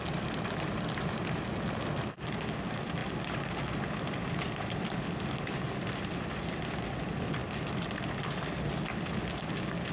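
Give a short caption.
Large wooden lattice structure burning fully engulfed: a steady rush of flame with dense, continuous crackling and popping of burning timber.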